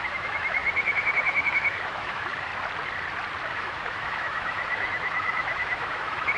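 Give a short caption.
Trilling animal calls: several rapid pulsed trills at one high pitch over a steady hiss.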